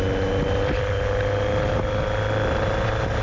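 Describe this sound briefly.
BMW K100 motorcycle engine under way.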